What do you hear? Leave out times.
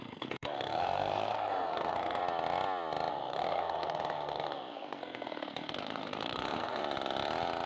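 Stihl MS 250 two-stroke chainsaw running at full throttle while cutting into a log, its pitch dipping and recovering as the chain bites.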